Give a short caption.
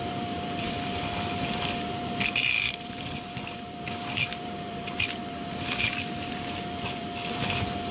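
Shark Navigator upright vacuum running with a steady motor whine, crunching and crackling as it picks up crunchy debris.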